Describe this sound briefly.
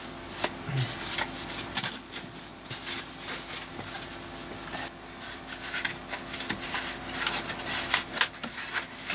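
Foam blocks being rubbed, squeezed and pushed by hand into the gaps between plastic-cased batteries, with irregular scraping and rubbing and scattered knocks and clicks against the cases and metal hold-down bars. A faint steady hum runs underneath.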